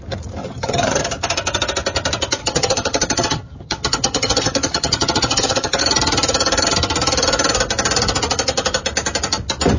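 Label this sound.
camper lift crank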